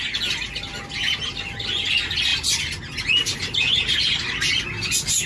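Aviary of budgerigars and cockatiels chattering: many quick high chirps and warbles overlapping without a break, with a run of sharper rapid chirps near the end.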